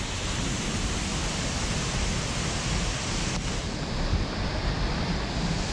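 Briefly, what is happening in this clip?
Seljalandsfoss waterfall's steady rush of falling water heard close up.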